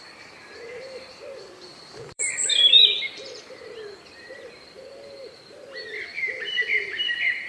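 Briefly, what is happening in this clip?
Songbirds singing at dusk in separate bouts.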